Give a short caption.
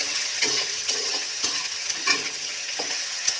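Chopped onions sizzling in hot oil in a steel kadai while a metal spatula scrapes and taps the pan as they are stirred; they are being fried to light brown.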